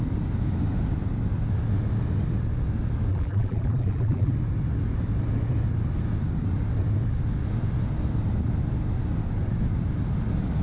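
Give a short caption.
Motor launch under way across open water: a steady, low engine drone mixed with wind rushing over the microphone.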